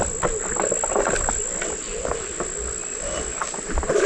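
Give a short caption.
Ninebot ES2 electric kick scooter riding uphill: irregular knocks and rattles from the scooter over the road surface.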